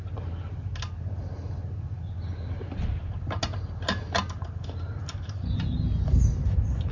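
Scattered light clicks and taps of a stainless steel tube manifold and its fittings knocking against the cylinder valves as it is wiggled into place by hand, with a cluster of sharper clicks about three and a half to four and a half seconds in. Under them runs a low steady rumble that grows louder near the end.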